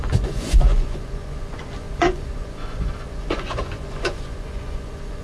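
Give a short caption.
Wind buffeting the microphone.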